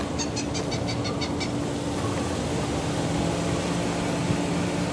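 A woodpecker calling: a quick run of about eight high notes, six or so a second, lasting just over a second near the start.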